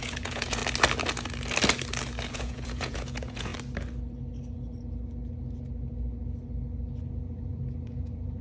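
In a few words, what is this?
plastic wrapper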